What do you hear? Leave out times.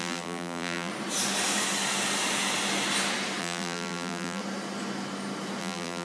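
Automatic weigh-labelling line for 20 kg cheese blocks running: a steady machine hum over a constant noise.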